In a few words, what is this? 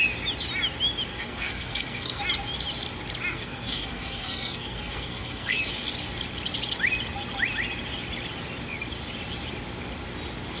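bird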